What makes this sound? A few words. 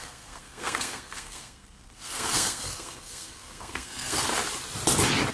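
jacket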